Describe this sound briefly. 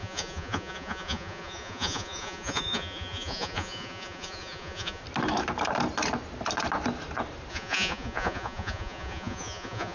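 Hard plastic clicks and rattles as an LED license plate light module and its wiring plug are handled, plugged in and pressed into the trunk-lid housing.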